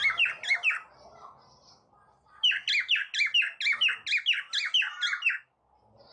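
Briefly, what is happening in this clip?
Cockatiel chattering.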